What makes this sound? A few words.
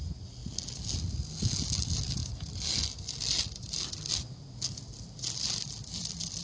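masking tape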